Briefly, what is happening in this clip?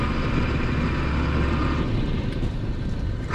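Chenglong 375 truck's diesel engine running steadily, heard from inside the cab while driving.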